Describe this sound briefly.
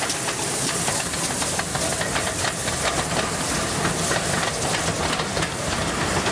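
A steam locomotive hauling passenger coaches passes close by, with steam hiss strongest as the engine goes past.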